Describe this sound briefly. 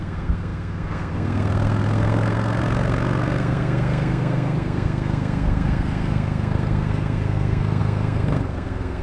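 2020 Harley-Davidson Sport Glide's Milwaukee-Eight 107 V-twin running through a Dr. Jekill & Mr. Hyde aftermarket exhaust while riding at road speed. The engine note holds steady with a few steps in pitch as the throttle and gears change.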